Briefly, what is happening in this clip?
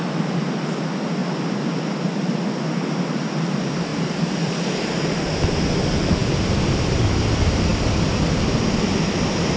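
Waterfall and creek water rushing in a steady, loud hiss.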